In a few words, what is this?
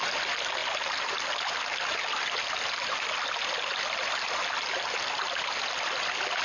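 rain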